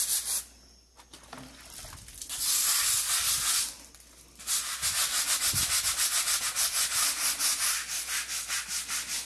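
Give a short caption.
Small hand scrub brush scrubbing a wet, mildew-covered rendered wall in quick back-and-forth strokes, making a rasping hiss.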